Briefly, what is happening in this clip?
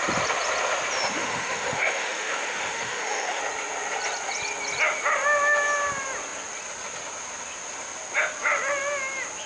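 Diesel-hauled passenger train moving away.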